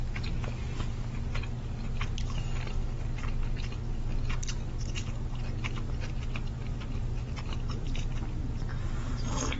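Mapo tofu being chewed with the mouth closed: faint, scattered wet clicks. Near the end, a short sip of warm honey lemon tea from a glass jar.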